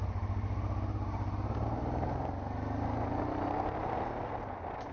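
Honda Transalp motorcycle engine running steadily, with a rise in engine pitch around the middle, dropping in level toward the end.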